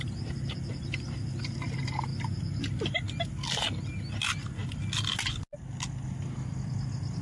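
Pani puri being eaten: scattered short crunches and chewing of the crisp puri shells over a steady low background hum, the sound dropping out for an instant a little before five and a half seconds in.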